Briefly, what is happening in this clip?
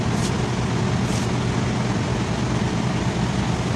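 A truck's front wheel hub being worked off its spindle by hand.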